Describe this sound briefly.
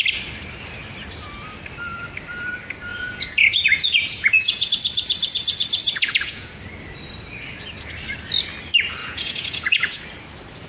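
Birds singing and chirping: many short chirps and whistled calls.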